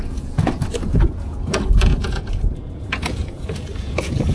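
Irregular metal and plastic clicks and knocks from a bow-mounted electric trolling motor's mount and shaft being handled as the motor is lowered into the water, over a low steady rumble.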